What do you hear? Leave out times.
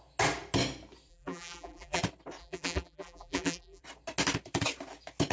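Cleaver on a wooden chopping board, smashing and cutting garlic cloves with their skins on.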